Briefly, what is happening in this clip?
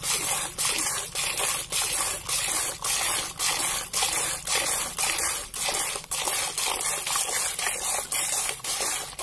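Cow being milked by hand into a steel bowl: a steady rhythm of milk squirts hissing into the foamy milk already in the bowl.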